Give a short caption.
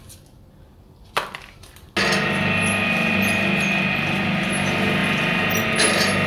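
Cigarette packs being unwrapped and opened by hand, their cellophane and paper crinkling and tearing in short rustles.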